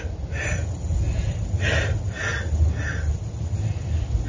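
A man breathing in and out in several short, soft breaths while holding and pulsing in a deep front-split hamstring stretch, over a faint low rumble.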